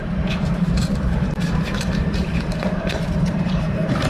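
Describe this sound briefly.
Hand-working sounds of leather crafting: a few sharp clicks and light knocks as leather pieces and tools are handled and set down on the cutting mat.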